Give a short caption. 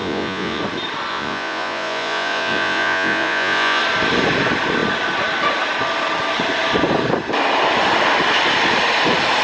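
Twin turbofan engines of a Boeing 777-200ER airliner running on the runway, a steady jet noise.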